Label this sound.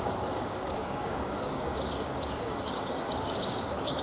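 bird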